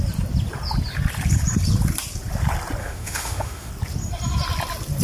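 River water splashing and trickling in a strong current beside a wooden boat, over a low uneven rumble, with a few short faint calls in the background.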